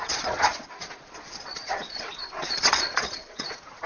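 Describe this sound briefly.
A Northern Inuit dog and a Saarloos Inuit dog play-fighting: breathy panting and whines mixed with sharp clicks.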